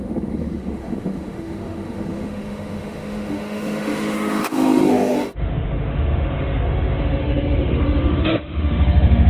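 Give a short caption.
Road traffic: vehicle engines running with a steady low rumble.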